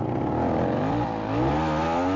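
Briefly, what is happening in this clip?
Tomos moped's small two-stroke engine being ridden hard.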